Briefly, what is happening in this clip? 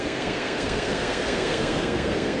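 Ocean surf breaking and washing up the beach, mixed with wind buffeting the microphone: a steady, loud rush of noise.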